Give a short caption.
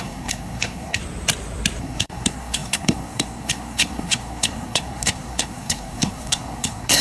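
Pestle pounding red chillies in a stone mortar.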